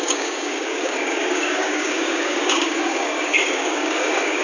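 Metal takoyaki skewers clicking and scraping against the wells of a takoyaki pan as the balls are turned, a few sharp clicks over a steady hiss.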